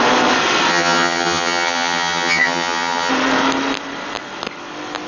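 Porsche Cayman race car's flat-six engine heard from inside the cockpit, easing off as the car slows into a corner and then pulling again. A string of sharp knocks comes in the second half.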